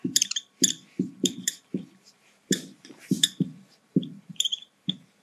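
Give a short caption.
Marker pen writing on a whiteboard.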